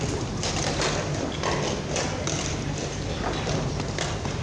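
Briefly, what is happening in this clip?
Plastic chess pieces knocked down on a roll-up board and a chess clock being pressed in a fast blitz game.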